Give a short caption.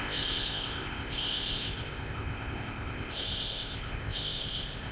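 Fire alarm sounder giving the temporal-three evacuation signal.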